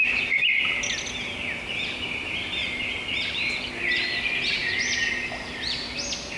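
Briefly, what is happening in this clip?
Small birds chirping.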